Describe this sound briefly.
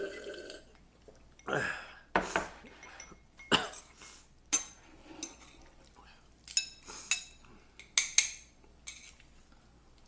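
Close-miked eating of ramen noodles.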